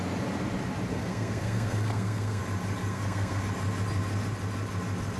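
1970 Pontiac Grand Prix Model J's V8 engine firing up with a brief rush of noise at the very start, then idling steadily.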